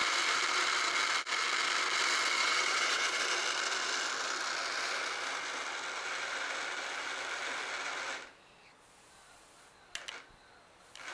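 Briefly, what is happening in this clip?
Switch-adapted battery toy's motor and gears whirring steadily, set going by a press of a big-button accessibility switch.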